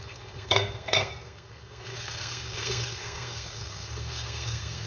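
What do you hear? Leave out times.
Beef, onions and tomato paste frying in oil in a stainless-steel pot while spices are stirred in with a wooden spoon.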